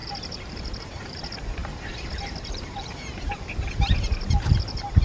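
A large flock of birds calling together, many overlapping calls with repeated high, rapidly pulsed phrases. A faint regular ticking runs underneath, about twice a second, and a few low rumbles come in the second half.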